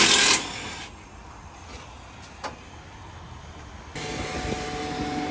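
A short, loud burst of rushing hiss, then after a cut a JCB Fastrac tractor's engine running steadily with a fixed whine, growing louder toward the end.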